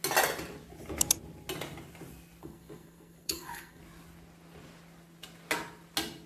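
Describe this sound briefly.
A metal spoon stirring sliced calabresa sausage in an aluminium frying pan, scraping and clinking against the pan in a series of separate knocks.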